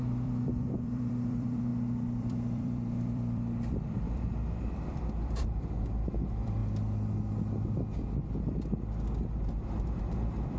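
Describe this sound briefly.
JAC truck's diesel engine running while driving, heard from inside the cab, with a steady low hum whose pitch steps up and down several times as engine speed changes.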